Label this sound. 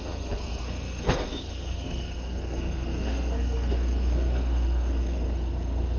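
train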